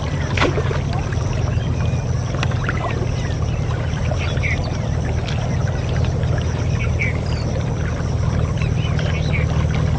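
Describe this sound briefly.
Shallow canal stream flowing steadily, with a few faint short chirps.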